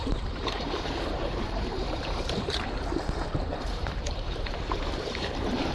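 Wind buffeting the microphone over the wash of river water, with two sharp clicks, one under half a second in and one about two and a half seconds in.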